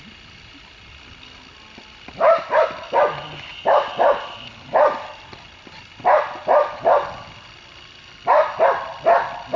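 A dog barking in quick runs of two to four sharp barks, starting about two seconds in.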